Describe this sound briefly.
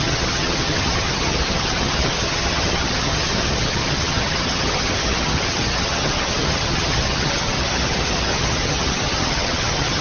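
Loud, steady hiss of static-like noise spread evenly from low to high pitch, with no other sound.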